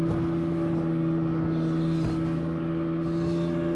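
Speed boat engine running at a steady, even pitch under way.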